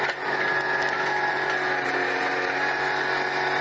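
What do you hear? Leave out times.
Bobcat 553 skid-steer loader's engine running steadily under load, with a few slight shifts in pitch.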